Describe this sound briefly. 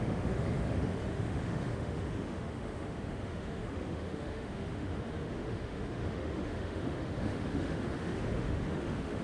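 Sea surf washing and churning against the rock ledge, a steady rushing noise.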